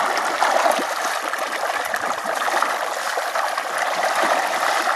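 Continuous dense splashing and pattering of a large school of tilapia churning the pond surface as they feed on scattered feed.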